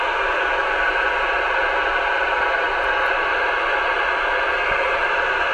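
Steady mid-pitched hiss from the ICOM IC-2730A 2 m FM transceiver's speaker: open-squelch receiver static with no station answering the call.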